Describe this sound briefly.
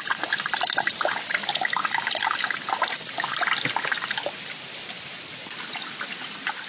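A thin trickle of water running off a rock ledge and splattering onto a tablet's hard plastic case, a busy patter of small irregular drips and splashes.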